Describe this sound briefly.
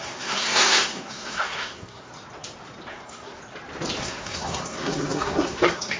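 Shower running.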